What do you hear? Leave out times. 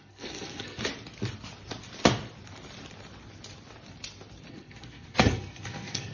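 Plastic wrap around a rolled memory foam mattress rustling and crinkling as it is handled.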